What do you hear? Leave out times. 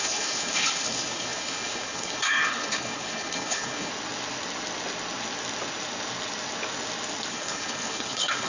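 Butter sizzling and foaming in a preheated cast iron skillet as it is spread around the pan.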